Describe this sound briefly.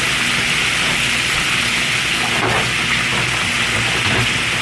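Food frying in hot oil: a steady sizzle with a few sharp pops and clicks scattered through it.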